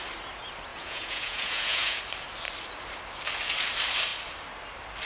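Dry fallen leaves rustling and crunching as a child kicks and scuffs through the leaf litter, in a run of uneven bursts that stops suddenly near the end.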